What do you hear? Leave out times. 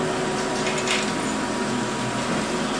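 Steady hiss of compressed air bleeding out of the pressurized air bearings in an SKF bearing housing being retrofitted.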